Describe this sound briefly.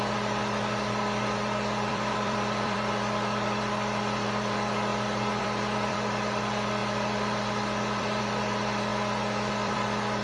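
A steady machine hum made of several fixed tones.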